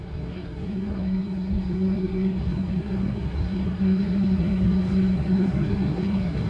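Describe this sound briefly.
Cabin noise inside a Bombardier CRJ200 taxiing: a steady low hum and rumble from its rear-mounted GE CF34 turbofans at taxi power, with a faint high whine above.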